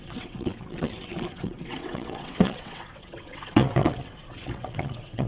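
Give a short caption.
Tap water running and splashing into a plastic bowl in a steel sink as potatoes are rubbed clean by hand, with many knocks and clatters. Later, a few separate sharp knocks as the potatoes are put into an enamel pot.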